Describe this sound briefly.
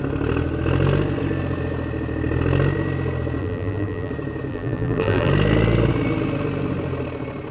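A vehicle engine running, its pitch swelling up and falling back several times like slow revving, with a thin whine above it that glides up and down.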